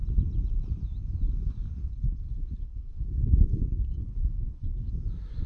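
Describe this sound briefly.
Wind buffeting the microphone on an open hilltop: a heavy low rumble that rises and falls in gusts.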